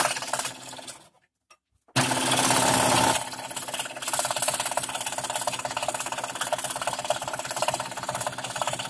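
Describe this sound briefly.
Scroll saw running, its fine blade cutting fretwork in thin plywood with a steady rapid chatter.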